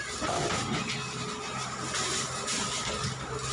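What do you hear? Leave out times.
Thuds and knocks as workers carry garlic sacks onto a steel shipping container's corrugated floor.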